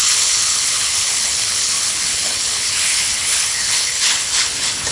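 Rib-eye steak sizzling steadily in a cast-iron skillet on a high heat.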